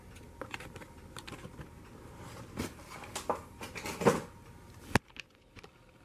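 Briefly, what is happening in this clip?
Clicks and knocks of a diecast model airliner being handled and set on a tabletop.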